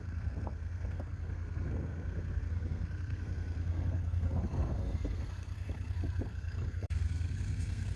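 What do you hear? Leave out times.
BMW F 850 GS Adventure's parallel-twin engine running at low speed on a loose, rocky unpaved track, with an irregular clatter of stones and knocks over the engine's steady low hum.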